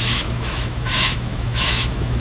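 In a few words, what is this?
paintbrush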